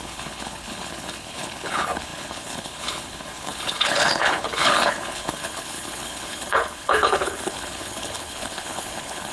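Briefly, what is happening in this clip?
Caramel mixture of cream, sugar, honey and butter boiling in a small stainless steel saucepan: a faint, steady bubbling sizzle, at the full boil when the walnuts go in. A silicone spatula stirs now and then.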